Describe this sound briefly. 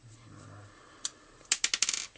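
Small metal clicks and clinks of a screwdriver working the screws out of a Stihl chainsaw's carburettor.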